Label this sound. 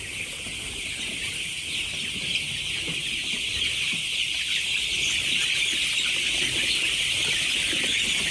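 chicks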